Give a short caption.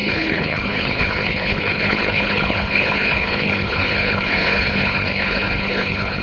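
Single-cylinder engine of a Suzuki Raider 150 motorcycle running at road speed, heard from on the bike with steady wind rush.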